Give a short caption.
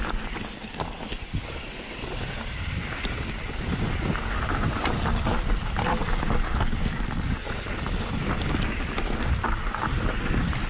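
Wind buffeting a helmet camera's microphone during a mountain-bike descent, with dense rattling and knocking from the bike and its tyres running over rough dirt trail.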